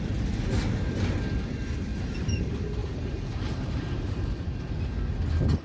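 Intermodal container freight train rolling past close by: a steady low rumble of steel wheels on the rails with scattered clacks, and one loud thump near the end, after which the rumble is a little quieter.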